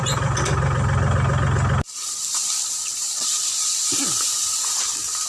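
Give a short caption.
A small farm tractor's engine runs steadily as it tows a trailer.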